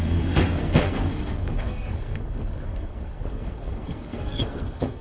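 Inside a moving minivan: a loud, steady low rumble of engine and road, with rattling and a few sharp knocks, two about half a second in and one near the end.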